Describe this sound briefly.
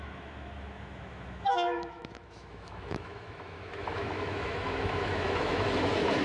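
TCDD DE 22000-class diesel-electric locomotive running as it approaches.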